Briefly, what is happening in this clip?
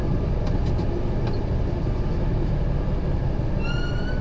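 Heavy truck's diesel engine running steadily at low speed, heard from inside the cab.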